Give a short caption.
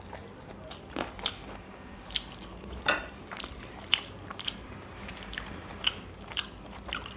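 Close-up eating sounds of a man eating rice and curry by hand.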